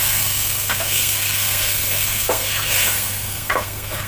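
Chicken and yogurt sizzling in a metal pot while being stirred with a wooden spatula, with three light knocks of the spatula against the pot. The sizzle eases slightly near the end.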